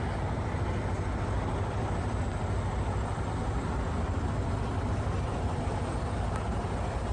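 Semi-truck diesel engine running with a steady low rumble as the tractor rolls slowly through the yard.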